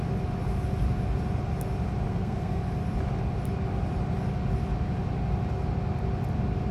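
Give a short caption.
Steady low drone heard from inside a Scania K410EB6 coach on the move: its 13-litre straight-six diesel and road noise, at an even pace, with a constant hum over the rumble.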